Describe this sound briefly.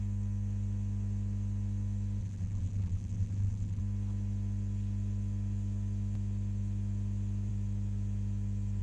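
Steady electrical mains hum, strongest low around 100 Hz with a ladder of fainter overtones above it, unchanging throughout.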